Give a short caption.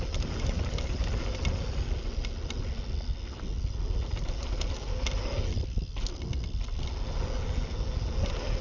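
Yeti SB6 mountain bike descending a dirt jump trail at speed: heavy wind rumble on the camera microphone over the noise of tyres on hardpacked dirt. The noise briefly drops out several times.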